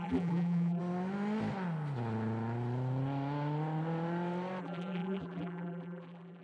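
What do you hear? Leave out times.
Rally car engines revving hard through corners, pitch climbing and dropping again and again with gear changes and throttle lifts, over the noise of tyres on a loose, muddy surface.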